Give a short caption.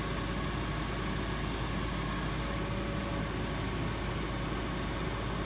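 Diesel engines of working boom-crane trucks running steadily, with a constant whine over the low rumble.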